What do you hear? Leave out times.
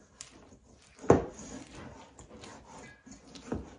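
Bread dough being stretched and folded by hand in a stainless steel bowl: soft sticky squelches and clicks.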